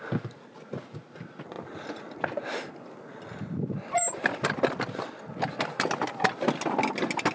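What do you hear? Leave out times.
A row of prayer wheels being spun by hand one after another, a dense rattling clatter of the wheels turning on their spindles.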